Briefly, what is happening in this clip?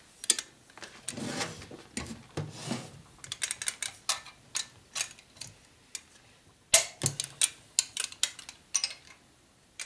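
Ratcheting torque wrench clicking in short irregular runs as cylinder-head bolts are snugged down, the first torque pass at 30 in a tightening sequence.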